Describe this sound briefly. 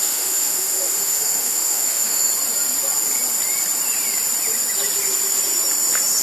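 Steady, shrill chorus of insects droning without a break, with a few faint chirps scattered through it.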